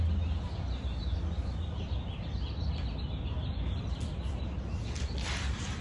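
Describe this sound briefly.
Outdoor ambience.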